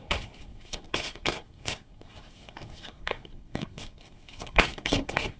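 Tarot deck being shuffled by hand: a run of short, irregular card snaps and flicks as cards slide off and slap against the pack.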